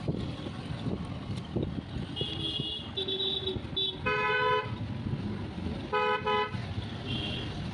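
Vehicle horns tooting in street traffic over the rumble of a moving ride: a few short, high toots, then a louder horn honk about four and a half seconds in and two quick honks a second and a half later.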